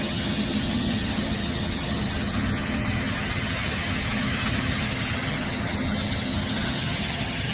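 Steady hiss with a low, even hum beneath it, from the garden's fog-misting system spraying artificial mist.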